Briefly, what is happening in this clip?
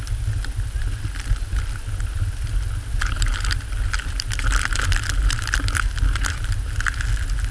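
Steady low rumble of wind buffeting the microphone.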